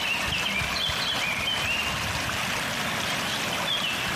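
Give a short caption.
Songbirds singing in short bursts of quick chirps and whistled phrases that come and go, over a steady rushing background noise.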